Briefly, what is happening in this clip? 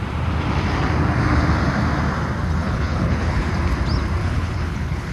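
A car drives past.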